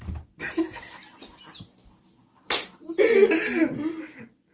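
A single sharp smack a little under three seconds in, followed by about a second of indistinct voices.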